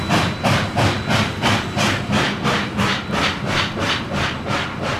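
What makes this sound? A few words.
steam locomotive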